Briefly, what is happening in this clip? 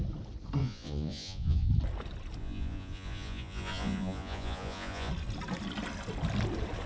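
Water sloshing against the hull of a small boat at sea, with wind on the microphone.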